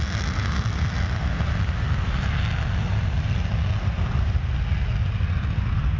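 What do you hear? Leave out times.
F-15E Strike Eagle's twin turbofan engines on the takeoff roll.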